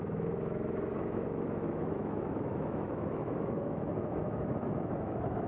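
Go-kart's small petrol engine pulling under throttle, heard from the driver's seat. Its pitch climbs steadily over the second half as the kart gathers speed.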